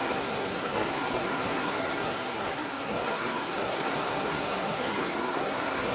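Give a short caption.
Airbus A321neo's Pratt & Whitney geared turbofan engines running at low taxi power.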